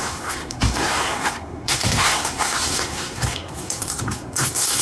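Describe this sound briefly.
Hands handling a diamond-painting canvas in its plastic cover film: soft rustling with scattered small clicks and taps, and a few duller knocks on the table.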